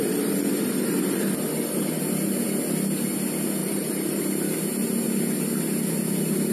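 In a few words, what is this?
engine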